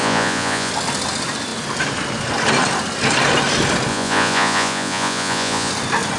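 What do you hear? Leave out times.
Komatsu PC200 hydraulic excavator's diesel engine running steadily while its bucket digs and scrapes through packed soil, rock and old paving, with repeated knocks and scrapes throughout.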